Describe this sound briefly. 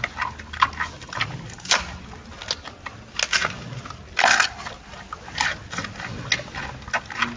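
Giant panda chewing and biting through bamboo stalks: a run of crisp cracks and crunches.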